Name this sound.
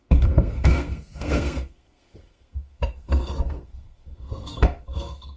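scraping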